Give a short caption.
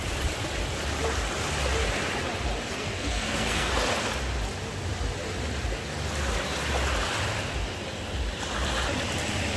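Small sea waves breaking and washing up a beach.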